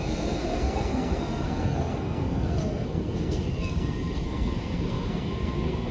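JR East Tokaido Line electric commuter train pulling away from the platform. The motors give a whine that rises in pitch as it accelerates, over a steady rumble of wheels on rails.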